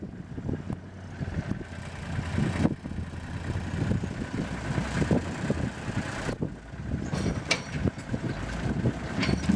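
Pacific P16 logging truck's diesel engine running as the truck pulls its trailers slowly. The sound changes abruptly about three seconds in and again at about six and a half seconds.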